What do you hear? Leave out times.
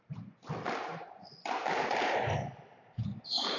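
Squash rally: rackets striking the ball and the ball knocking off the court walls, mixed with thudding footsteps and short high shoe squeaks on the wooden court floor.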